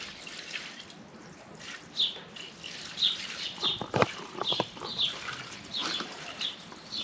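Water trickling and splashing as it is poured slowly out of a plastic bucket onto pavement, with a bird chirping over and over in the background.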